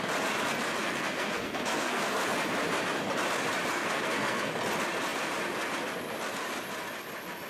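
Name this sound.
freight train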